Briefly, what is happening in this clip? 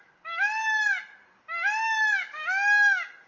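Peacock (Indian peafowl) calling over and over.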